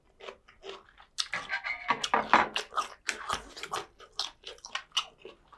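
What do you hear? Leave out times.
A person chewing food close to the microphone: a stream of short wet clicks and smacks.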